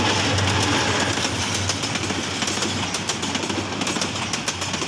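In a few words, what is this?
train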